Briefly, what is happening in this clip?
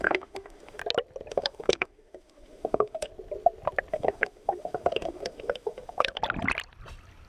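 Muffled underwater sound of water gurgling and bubbling, heard from a camera in a waterproof housing, with many irregular clicks and knocks.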